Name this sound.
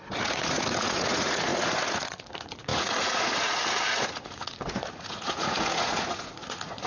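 foil wrapper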